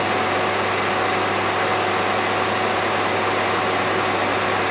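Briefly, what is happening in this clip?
Vacuum cleaner motor running with a steady rushing noise and a low hum.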